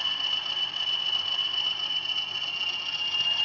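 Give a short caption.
Sound decoder in a Bachmann Class 20 model diesel locomotive playing its engine sound through the model's small speaker.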